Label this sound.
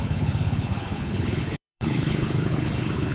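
background noise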